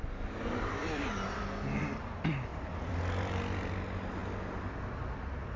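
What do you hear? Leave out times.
Honda Transalp 700 V-twin motorcycle running under way in city traffic, mixed with heavy wind rush on the helmet-mounted microphone.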